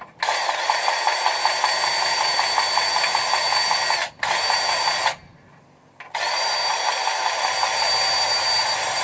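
Cordless power grease gun running in three stretches, a steady motor whine with a fast ticking pump pulse, as it forces grease into a wedge brake adjuster on a military 5-ton truck's rear axle. It stops briefly about halfway through, then for about a second, then runs again.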